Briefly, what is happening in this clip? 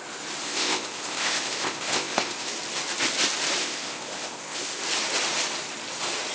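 Clear plastic bag crinkling and rustling in irregular crackles as it is pulled up and off a flat-screen LCD TV.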